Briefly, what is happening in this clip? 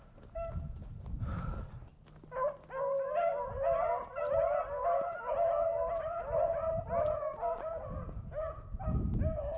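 A pack of beagles baying on a swamp rabbit's track.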